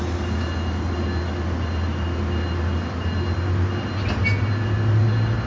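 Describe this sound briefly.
Metrolink commuter train going by.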